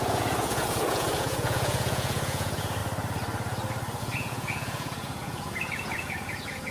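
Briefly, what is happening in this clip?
Small birds chirping.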